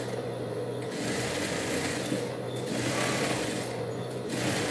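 Industrial straight-stitch sewing machine topstitching a seam, running in about four short runs with brief pauses between them, over a steady motor hum.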